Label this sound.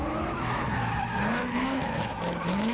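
drifting car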